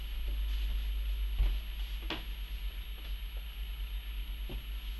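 Low rumble of wind and handling noise on a handheld camera's microphone, with a few sharp clicks scattered through it and a faint steady hiss.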